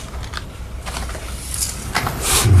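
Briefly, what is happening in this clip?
Footsteps scuffing on a gritty concrete path, irregular and uneven.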